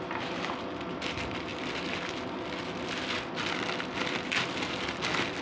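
Clear plastic bag crinkling and rustling as it is handled and pulled open, with one sharper crackle about four and a half seconds in.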